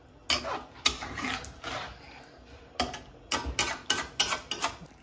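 Metal spatula scraping and clacking against a steel frying pan as pieces of chicken are stirred, in irregular strokes with a quick run of clacks between about two and a half and four and a half seconds in.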